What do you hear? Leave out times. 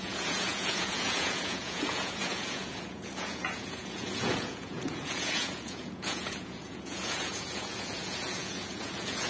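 Plastic courier mailer and bubble wrap crinkling and rustling as a parcel is opened by hand, with a couple of sharp knocks.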